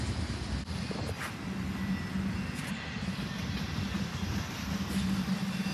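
Double-stack intermodal freight cars rolling past on steel wheels: a steady, loud rumble of wheels on rail, with a brief clank about a second in.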